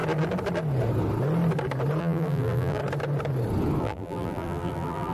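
A vehicle engine whose note rises and falls several times, with a lot of rattling and clicking over it. Just over three and a half seconds in it dips briefly, then holds a steady note.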